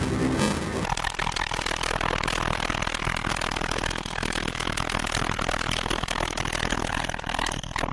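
Cello run through heavy distortion. In the first second there are a few pulsing, pitched notes, then a dense, harsh crackle with scraping. In the last couple of seconds it thins into separate crackles before cutting off.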